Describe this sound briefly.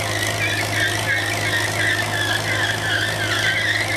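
Old farm tractor engine running steadily under load while dragging a sled of concrete blocks, with a wavering, chattering high squeal from the pull across the concrete pad.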